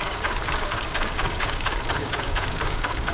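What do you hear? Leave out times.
Small narrow-gauge locomotive working at low speed, its engine running with a rapid, even beat.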